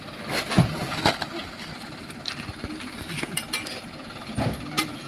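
Scattered faint knocks and thumps of oil palm fruit being tossed up into a loaded truck bed, with the sack being handled.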